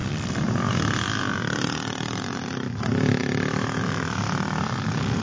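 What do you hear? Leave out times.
Several motocross dirt bike engines racing on a dirt track, revving up and down in pitch as the bikes pass one after another.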